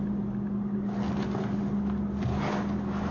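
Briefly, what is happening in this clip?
A steady low hum throughout, with a few brief rustling, scraping sounds of hands working damp potting substrate around a plant pot.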